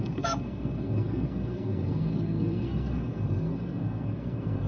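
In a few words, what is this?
car horn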